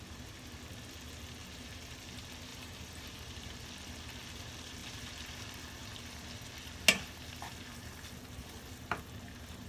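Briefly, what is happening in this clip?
Mushrooms and their butter sauce sizzling softly in a frying pan as a wooden spatula stirs them.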